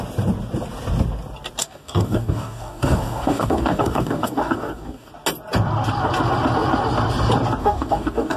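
Cold start of a 1967 Ford's 360 big-block V8: it cranks on the starter, breaking off briefly about two and five and a half seconds in, then catches and runs steadily from about six seconds in.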